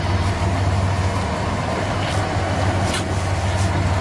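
Fishing boat's engine running with a steady low hum, with two brief sharp ticks a little past the middle.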